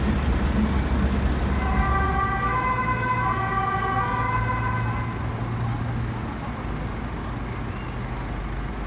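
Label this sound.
siren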